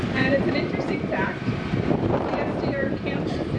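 Indistinct voices in the background over a steady low rumble of outdoor noise.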